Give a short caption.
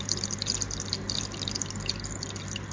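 Aquarium water bubbling and dripping: a busy patter of tiny splashes over a steady low hum.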